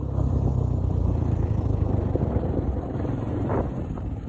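ATV engine running as the quad rides along a snow-covered road; its drone steps up in loudness just after the start, as the throttle opens, and then holds steady.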